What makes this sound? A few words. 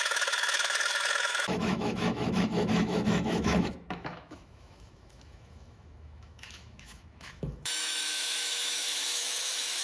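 handsaw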